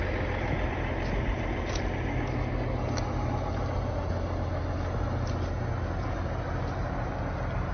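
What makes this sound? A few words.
tractor engine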